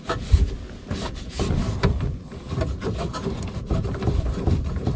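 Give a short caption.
A wrench working loose the brass water-supply fitting on a dishwasher's inlet valve: irregular metal clicks, knocks and scraping, with hand and tool handling noise.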